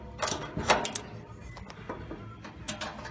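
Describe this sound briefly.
Ratcheting screwdriver clicking in runs of quick ratchet clicks with short pauses, as it tightens screws into the sheet-metal side of a charcoal grill.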